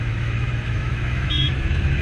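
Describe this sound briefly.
Motorcycle engine running at a steady pace, with wind and road noise on a helmet-mounted microphone.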